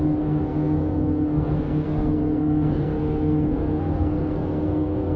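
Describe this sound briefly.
A fishing speedboat's engine running steadily at a constant pitch while the boat is under way, over a steady rushing hiss.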